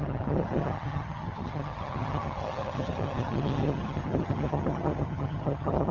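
Semi truck with an end-dump trailer driving past on the highway, its tyre and engine drone partly buried under heavy wind buffeting on the microphone.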